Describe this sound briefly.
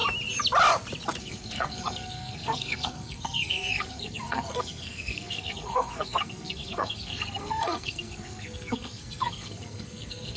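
Free-range chickens, a rooster and hens, clucking as they forage, with many short high chirps throughout.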